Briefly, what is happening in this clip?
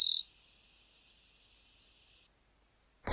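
Grassland yellow finch (Sicalis luteola) singing.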